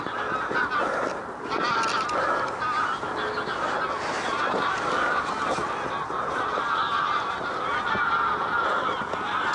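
A flock of greylag geese honking, many birds calling over one another in a continuous chorus, with a few faint knocks.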